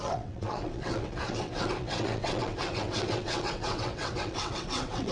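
A spatula scraping and stirring food around a metal kadhai in rapid, repeated strokes.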